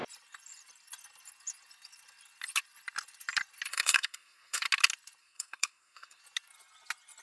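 Plywood panels being handled and fitted together by hand: a scatter of light wooden knocks, clacks and scrapes, bunched in a few quick clusters. A steady hiss cuts off just at the start.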